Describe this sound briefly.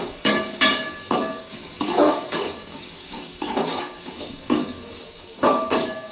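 Perforated steel skimmer scraping and clinking against an aluminium kadai as onions and ginger-garlic paste are stirred and sautéed in oil, over a steady sizzle. The pan rings briefly after the harder strokes.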